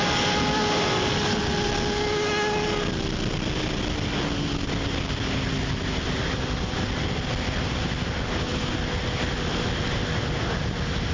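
Kawasaki sport bike's inline-four engine pulling at high, steady revs under heavy wind rush on the rider's microphone, then rolling off with the engine note slowly falling in pitch for several seconds. The sound cuts off abruptly near the end.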